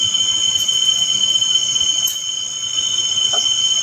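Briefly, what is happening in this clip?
Night insects chirring steadily at a high pitch.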